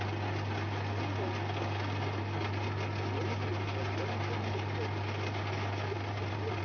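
Metal lathe running steadily with a constant motor hum as it turns a bar of aluminium stock against the cutting tool. The sound cuts off suddenly about six and a half seconds in and comes back half a second later.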